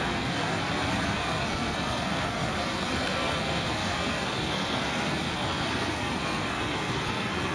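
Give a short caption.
Floodwater of the swollen Credit River pouring over a waterfall.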